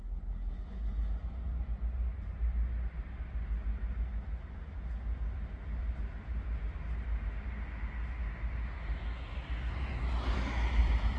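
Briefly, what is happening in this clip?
Two diesel locomotives approaching, heading a passenger train: a low engine rumble that grows steadily louder as they near.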